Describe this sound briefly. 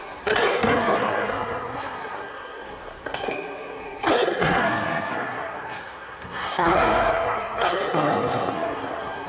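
Loaded barbells with rubber bumper plates dropping onto lifting platforms.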